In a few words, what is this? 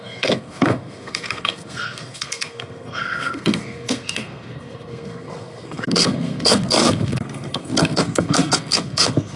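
handling hardware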